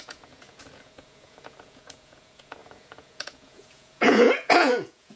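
A person coughs twice in quick succession, about four seconds in, after a stretch of light scattered clicks and taps.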